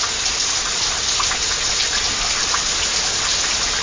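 Water dripping and trickling off a rock overhang: a faint steady patter with scattered single drips.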